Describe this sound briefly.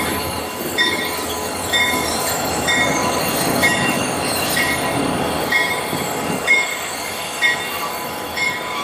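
Train hauled by an EMD GP40-2 diesel locomotive rolling by, the wheels squealing on the rails.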